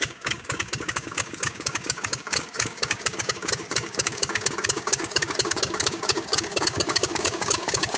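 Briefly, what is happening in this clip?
Stationary single-cylinder diesel pump engines running steadily, driving agricultural water pumps, with a rapid, even chugging of firing beats.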